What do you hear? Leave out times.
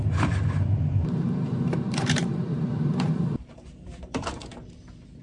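Kitchen handling sounds.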